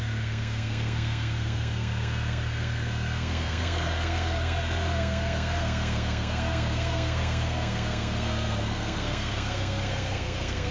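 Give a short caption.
Side-by-side UTV engine running under way on a dirt trail, heard from inside the cab, its speed shifting a little.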